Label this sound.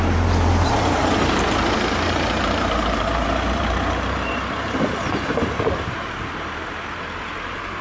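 train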